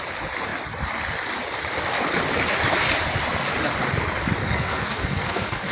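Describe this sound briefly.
Steady rush of shallow river water flowing over stones.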